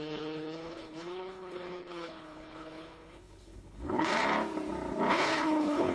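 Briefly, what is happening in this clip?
Ferrari F50's V12 engine running under throttle on a sliding car.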